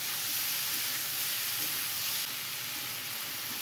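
Diced potato, cauliflower and tomato sizzling in hot oil in a kadhai, a steady frying hiss.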